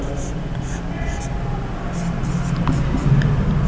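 Marker pen writing on a whiteboard: a series of short, faint scratchy strokes.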